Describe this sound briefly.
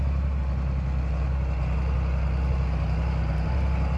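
Steady low diesel drone of harvesting machinery heard from inside a tractor cab running beside a John Deere 9660 STS combine harvesting corn.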